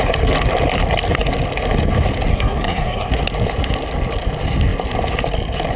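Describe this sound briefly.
Mountain bike rolling fast along a dirt trail, heard through a bike-mounted camera: steady wind rush and tyre rumble on the microphone, broken by frequent short knocks and rattles as the bike goes over bumps.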